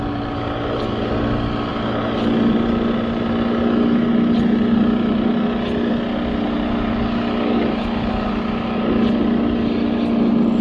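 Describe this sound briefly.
Motorboat engine running with a steady hum.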